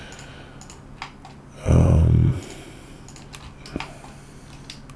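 Sparse clicks of a computer mouse and keyboard, with a sharper single click about four seconds in. About two seconds in, a short low vocal sound, louder than the clicks.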